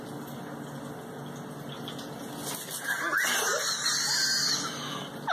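A high squeal with sliding pitch about three seconds in, lasting over a second. Near the end, a person starts laughing in quick, even bursts of about three a second.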